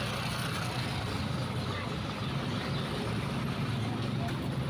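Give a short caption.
Busy street traffic at close range: motorbike and car engines running as they pass, over a steady road noise.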